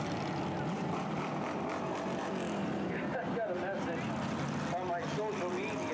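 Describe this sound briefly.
Dirt-track hobby stock race cars' engines running steadily as one car passes close and a line of cars rolls by.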